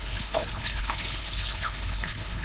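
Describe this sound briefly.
Chicken thighs and legs sizzling steadily as they pan-fry to brown in a non-stick frying pan, with a few light clicks of a spoon against the pan.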